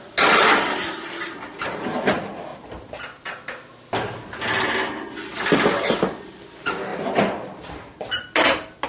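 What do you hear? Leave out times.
An oven door being opened and shut and a roasting pan slid in.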